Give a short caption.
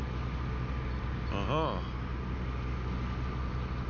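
Car ferry's engine running with a steady low drone, under a constant wash of wind and water noise as the boat moves through choppy water.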